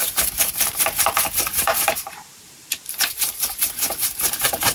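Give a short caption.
A hex screwdriver tightening a screw in the pedal bracket of a Veteran Sherman S electric unicycle: light clicks and small ticks of the tool working in the screw head, in short runs with brief pauses between them.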